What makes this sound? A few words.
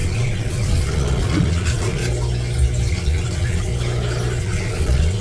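room tone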